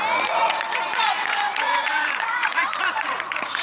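Many high-pitched girls' voices cheering and calling out at once, with scattered, irregular hand claps.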